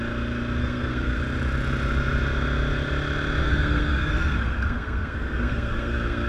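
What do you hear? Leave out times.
Honda CBR1000RR sportbike's inline-four engine running on the move, with wind noise on the microphone.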